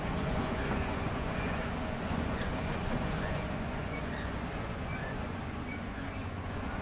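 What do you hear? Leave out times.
Volvo B7RLE bus's rear-mounted 7-litre six-cylinder diesel engine and driveline running steadily under way, heard from the back of the saloon, with a faint whine over the engine and road noise.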